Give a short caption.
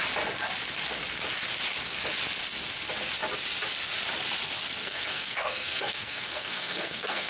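Wide rice noodles, egg and sauce sizzling in a nonstick frying pan, with a steady hiss and many short scrapes and clicks as a slotted spatula stirs and turns them.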